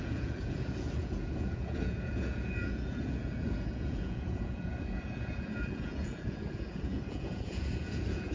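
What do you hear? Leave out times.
A freight train's boxcars roll steadily past at close range, with wheel-on-rail rumble and clatter.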